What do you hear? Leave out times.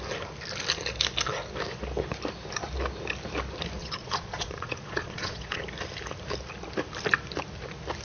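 A person chewing and biting into spicy papaya salad with raw shrimp.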